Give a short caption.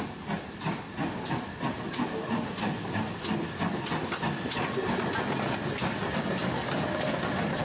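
Great Western Manor-class 4-6-0 steam locomotive Foxcote Manor pulling away from a station.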